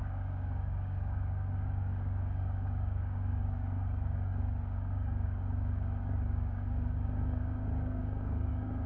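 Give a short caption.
An engine running steadily: a continuous low drone with a few held tones above it, unchanging throughout.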